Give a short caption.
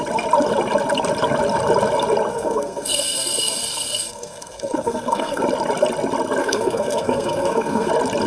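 A scuba diver breathing through a regulator underwater. Each breath is a short hiss on the inhale.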